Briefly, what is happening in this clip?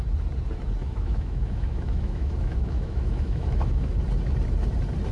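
Jeep Gladiator driving on a dirt and gravel road: a steady low rumble of engine and tyres, with a few faint knocks and clicks.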